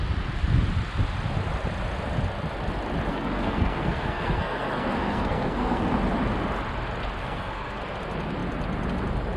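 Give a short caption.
Wind buffeting the microphone of a camera on a moving bicycle, a gusty low rumble that rises and falls throughout.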